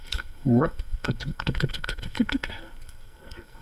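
Typing on a computer keyboard: an irregular run of key clicks, with a short murmured vocal sound about a second in.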